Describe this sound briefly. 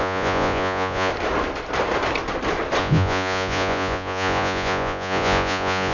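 Heavy rain pouring down, a dense, steady, really loud patter of drops.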